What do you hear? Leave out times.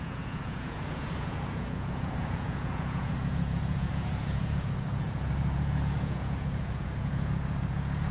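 Italian sports car engines running low and steady.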